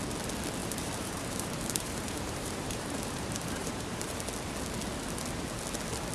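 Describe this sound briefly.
Sneaker burning in open flames: a steady hiss of fire with a few scattered sharp crackles.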